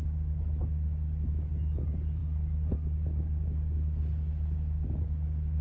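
A vessel's engine running with a low, steady drone and hum, cutting off abruptly near the end.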